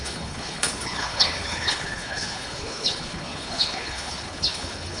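Outdoor street ambience: a small bird chirping repeatedly, about six short falling chirps a bit under a second apart, over a steady low hum.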